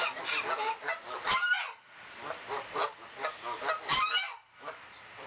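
Chinese goose honking repeatedly: a fast run of short calls with two much louder honks, about one and a half seconds in and just after four seconds, before the calling stops near the end.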